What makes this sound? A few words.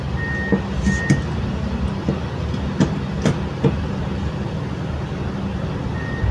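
reversing alarm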